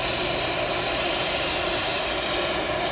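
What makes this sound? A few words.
jet engine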